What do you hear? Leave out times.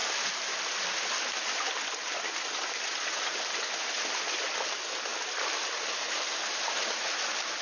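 Water in a koi holding tank rushing and splashing steadily, its surface churned by aeration and the crowding fish, with small splashes dotted through.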